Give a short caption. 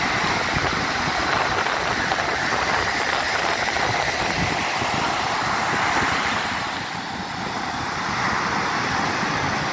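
Surf breaking and washing up on a sandy beach: a steady rush of waves, with wind on the microphone.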